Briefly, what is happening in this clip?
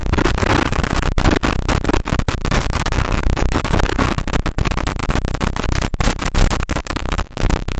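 Off-road dirt bike ridden on a dirt trail, its engine mixed with heavy wind and bump noise on the mounted camera's microphone, loud and distorted throughout.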